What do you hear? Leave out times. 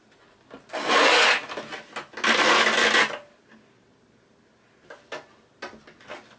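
A folded paper gift bag rustling loudly as it is handled and squeezed while ribbon is fed through it.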